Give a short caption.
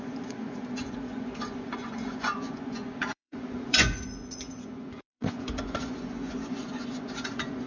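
Hand tools and metal brake parts clinking and clattering as a rear disc brake caliper bracket and caliper are handled and fitted, with a few louder bursts of tool noise over a steady low hum.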